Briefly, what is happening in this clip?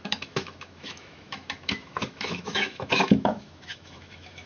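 A metal pick scraping and clicking against a plug-in circuit board and its edge connector as the board is pried loose and pulled from its slot.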